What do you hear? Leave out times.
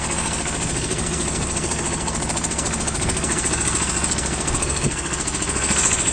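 Engine on a bagang lift-net fishing boat running steadily with an even low hum.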